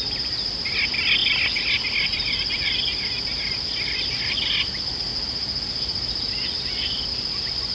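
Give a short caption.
A steady high-pitched insect drone, with birds chirping on and off.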